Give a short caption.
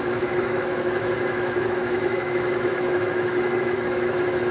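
Electric stand mixer running at a steady speed, a constant motor hum with a fixed pitch, as its dough hook mixes flour, eggs and yeast into donut dough.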